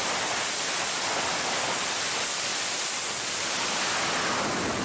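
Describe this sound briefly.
Jet engines of an F/A-18 Super Hornet at full power on a carrier flight deck.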